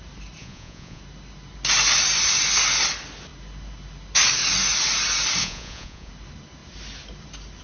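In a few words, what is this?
cooking spray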